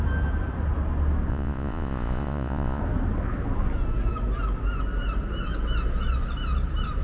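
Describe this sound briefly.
Outdoor walking ambience with a steady low rumble.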